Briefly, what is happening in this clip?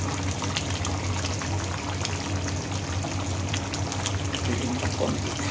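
Chicken caldereta sauce bubbling at a steady simmer in a large pan, reducing, over a steady low hum.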